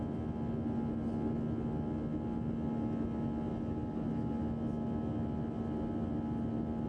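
Airbus A320's turbofan engines during the climb after takeoff, heard inside the cabin over the wing: a steady rushing noise with a constant low hum and fainter steady tones above it.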